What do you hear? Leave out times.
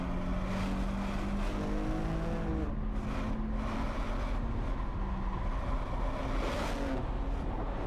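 A 2023 BMW M2's twin-turbo inline-six, heard inside the cabin while lapping a race track. The revs climb and fall again and again with acceleration, braking and gear changes, over steady tyre and road rumble.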